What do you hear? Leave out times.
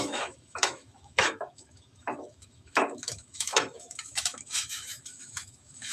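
Squid frying in a pan.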